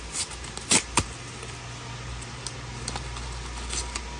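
Hands handling small paper and plastic packaging: a few sharp crinkling snaps, the two loudest close together about a second in, then softer ticks and rustles.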